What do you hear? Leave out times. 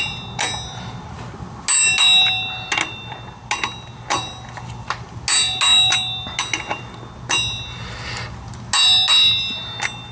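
A wrench tightening the flywheel bolts to their final torque.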